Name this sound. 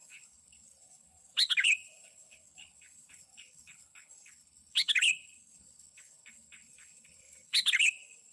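bulbul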